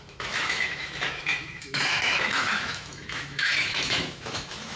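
Small hard plastic toy parts clicking and clattering against each other and the table, mixed with the crinkle of thin plastic packaging bags, in irregular bursts as the pieces are unpacked and handled.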